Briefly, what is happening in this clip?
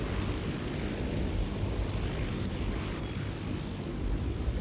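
Military jet aircraft's engines.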